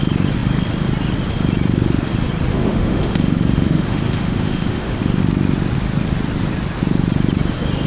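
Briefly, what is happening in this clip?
Steady rain with thunder.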